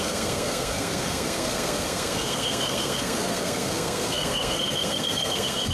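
Steady rushing noise of a swollen, muddy river in flood. Short high chirping trills come and go over it, three times, the last one longest. A brief low rumble comes near the end.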